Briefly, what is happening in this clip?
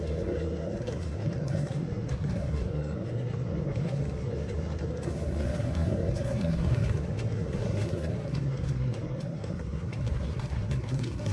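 A car driving over a rough, stony dirt road, heard from inside the cabin: steady engine and tyre rumble with frequent rattles and knocks from the bodywork and gravel.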